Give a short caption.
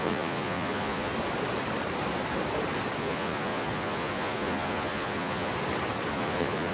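Mountain stream in spate after heavy rain, its fast-flowing water making a steady, unbroken roar.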